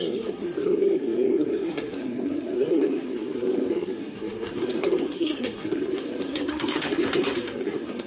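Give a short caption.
Banarasi domestic pigeons cooing, several birds overlapping in a continuous low murmur of coos.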